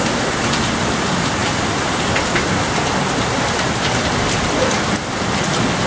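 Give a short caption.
Steady patter and splash of falling water, like heavy rain on a surface.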